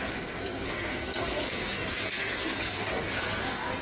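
Water scooped from a bucket with a plastic mug and poured over a man's head, splashing down his body onto the floor; the splashing comes and goes, strongest around the middle.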